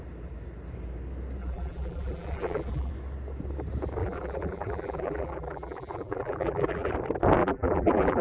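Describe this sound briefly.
Car cabin road noise while driving.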